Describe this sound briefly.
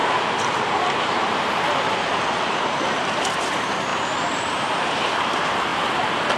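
Steady city road traffic: an even wash of noise with no single vehicle standing out.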